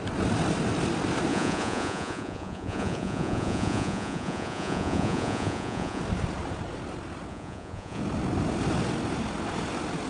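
Wind and sea waves: a rushing noise that swells and eases in three surges.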